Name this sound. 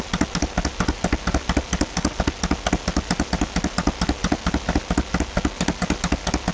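clicking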